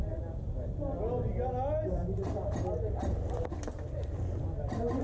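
Indistinct voices, broken in the middle by a string of about eight sharp cracks over two or three seconds, typical of airsoft guns firing close by. A steady low rumble runs underneath.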